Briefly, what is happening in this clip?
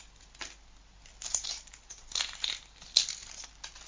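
Eggshell being peeled off an egg.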